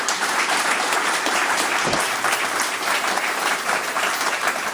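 Audience applauding, many hands clapping densely and loudly.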